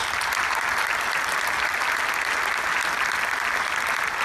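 Large audience applauding, with a nearby clapper's sharp claps standing out about four times a second.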